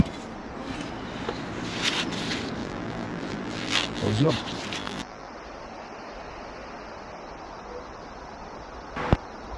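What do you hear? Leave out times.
Rustling and handling noise from digging in grassy turf with a long-handled metal digger.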